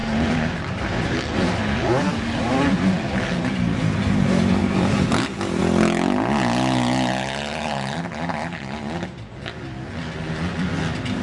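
Motocross bikes' engines revving as they race past on a dirt track, one bike passing close about five and a half seconds in, its pitch wavering up and down as the rider works the throttle.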